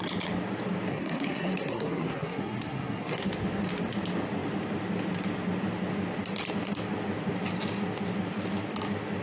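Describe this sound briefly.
Plastic food packaging of an instant tteokbokki cup being handled and unwrapped: crinkling and rustling of wrap, bag and foil packet.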